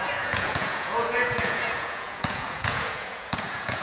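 Several basketballs being dribbled on a sports-hall court, bouncing at an irregular, uneven pace as more than one player dribbles at once.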